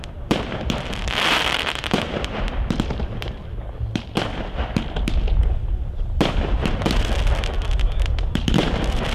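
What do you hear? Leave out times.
Fireworks display: a rapid, irregular run of sharp bangs from shells being launched and bursting overhead.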